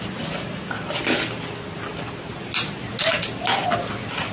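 Close mouth sounds of someone eating by hand: wet lip smacks and chewing clicks, sparse at first, then several sharp ones in quick succession in the second half.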